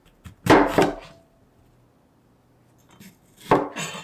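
A broad kitchen knife cutting through a red bell pepper and onto a cutting board: two short cuts, about a second in and near the end.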